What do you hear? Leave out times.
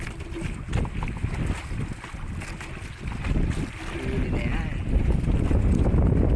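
Wind buffeting the microphone on an open fishing boat at sea.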